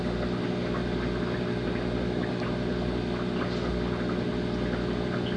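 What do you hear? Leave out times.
Turtle-tank water pump running steadily, a constant electric hum over moving water with a low, regular throb.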